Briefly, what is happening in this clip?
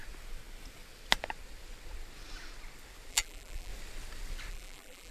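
Metal spoon and mess tin being handled on a small folding wood-burning stove: scattered sharp clicks of metal on metal.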